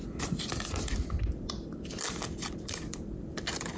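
A trading card being handled and slid into a thin clear plastic sleeve: scattered soft crinkles and clicks of plastic and card, with a dull bump about one and a half seconds in and a sharper click about two seconds in.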